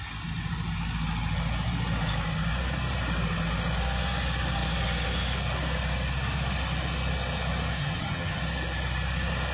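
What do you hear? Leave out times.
Farm tractor's diesel engine running steadily under load, close by, as its front loader scoops and lifts silage into a feed mixer wagon.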